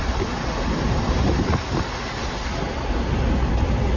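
Steady rumble of engine, tyres and wind inside the cab of a vehicle driving at road speed.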